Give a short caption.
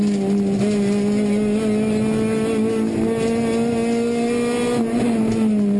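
Honda Civic Type-R rally car's 2.0-litre four-cylinder engine at high revs, heard from inside the cabin at full stage pace.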